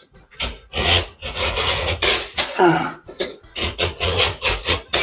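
Snap-off utility knife blade scraping and cutting along a cracked plasterboard ceiling joint, in a quick irregular series of rasping strokes. It is chamfering out old, painted, hard joint filler so the crack can be refilled.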